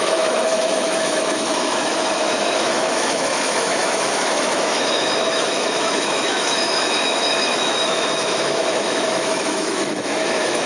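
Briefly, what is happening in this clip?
Alstom Citadis tram rolling past close by and pulling away.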